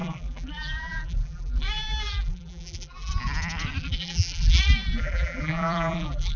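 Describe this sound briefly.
A flock of sheep bleating: a dozen or more wavering calls of differing pitch, some overlapping, coming in clusters over a steady low rumble.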